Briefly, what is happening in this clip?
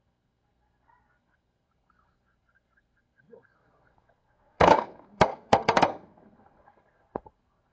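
Wild geese honking faintly overhead.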